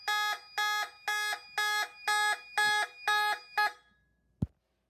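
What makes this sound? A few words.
fire alarm horn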